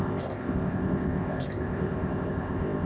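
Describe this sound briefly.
Steady mechanical hum holding several even tones, like a motor or engine running.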